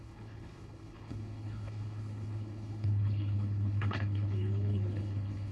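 A steady low hum that steps up in loudness about three seconds in, with two sharp clicks, one a little after four seconds and one near the end.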